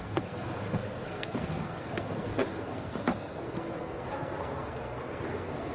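Steady background din of a busy exhibition hall, with a few faint clicks and knocks scattered through it.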